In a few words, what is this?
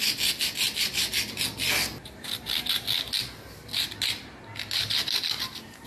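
hacksaw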